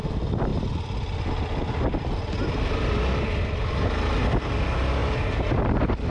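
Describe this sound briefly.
Honda Falcon 400 single-cylinder motorcycle running under way, with heavy wind rumble on the microphone.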